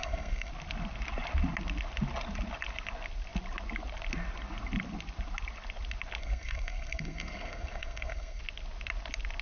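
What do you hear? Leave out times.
Underwater ambience picked up by a submerged camera among seagrass: a muffled low rumble of moving water with a steady faint hum, and scattered sharp clicks and ticks throughout.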